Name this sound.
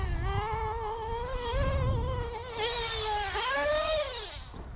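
RC nitro engine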